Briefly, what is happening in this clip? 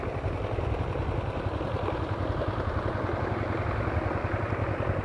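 Small motorboat's engine running steadily with a low rumble.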